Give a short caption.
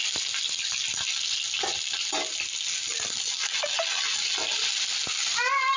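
Sliced onions sizzling as they fry in hot oil in a kadai, with short knocks from a stirring spoon against the pan.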